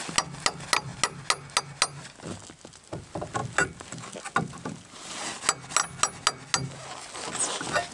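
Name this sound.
hammer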